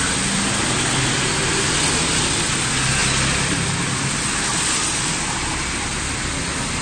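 Steady street traffic: a continuous low engine rumble and hum from passing and idling road vehicles.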